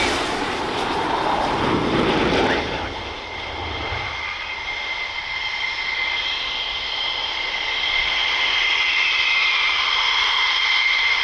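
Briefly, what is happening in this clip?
F-15E Strike Eagle's twin jet engines on final approach.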